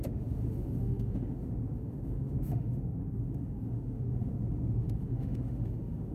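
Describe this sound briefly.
Steady low rumble of a car driving on a wet road, engine and tyre noise heard from inside the cabin, with a few faint clicks scattered through it.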